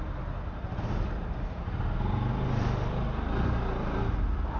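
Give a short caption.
Motorcycle engine running at low revs, heard up close from on the bike as it rolls slowly along.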